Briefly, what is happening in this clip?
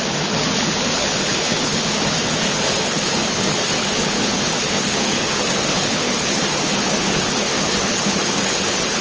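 Narrow waterfall pouring down a rock gorge.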